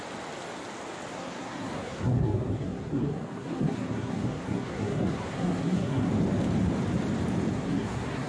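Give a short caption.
Heavy rain falling steadily.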